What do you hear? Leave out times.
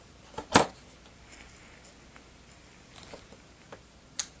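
Scattered small clicks and taps of hands fitting the wing struts and their narrow pins into an E-Flite PT-17 model biplane.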